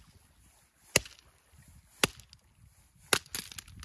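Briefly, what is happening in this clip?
Hatchet chopping into short birch rounds, splitting them into small pieces.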